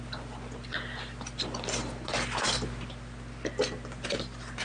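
Tarot cards being turned over and laid down on their decks by hand: a few scattered soft card taps and slides, the sharpest about halfway through, over a faint steady hum.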